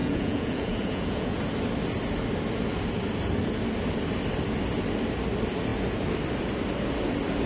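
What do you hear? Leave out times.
Subway train running, heard from inside the car: a steady loud rumble of wheels on rails.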